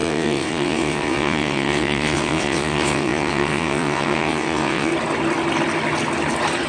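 Chicken wings simmering in a thin sauce in a nonstick pan: a steady sizzle of bubbling liquid, with a steady low hum underneath.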